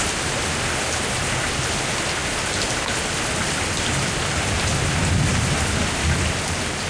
Bunyi no.9 petir hujan outdoor
field-recording, lightning, nature, rain, thunder, weather